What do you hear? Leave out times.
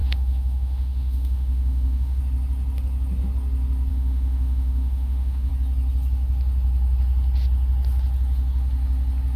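2022 Jeep Wagoneer's 5.7-litre V8 push-button started from inside the cabin.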